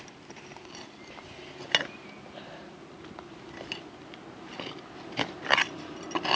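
Hand digging trowel chopping and scraping into soil, crunching through dirt, with several sharp knocks as the blade strikes something hard: one about two seconds in and three in quick succession near the end.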